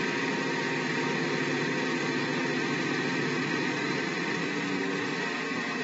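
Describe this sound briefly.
Formula 1 car's turbocharged V6 engine running at low revs.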